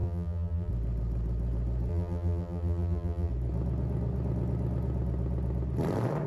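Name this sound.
car exhaust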